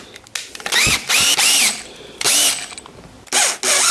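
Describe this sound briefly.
A power drill driving a homemade wood-screw tap (a wood screw with sanded flats as cutting teeth) into a pilot hole in oak, cutting a thread. It runs in a string of short trigger bursts, the motor whine rising and falling with each.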